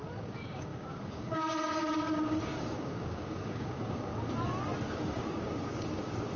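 A single steady horn blast, about a second long, starting about one and a half seconds in, over the continuous chatter of a crowd.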